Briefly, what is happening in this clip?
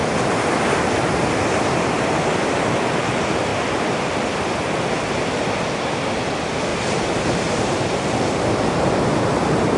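Ocean surf breaking on a sandy beach: a steady wash of noise that swells and eases as the waves come in.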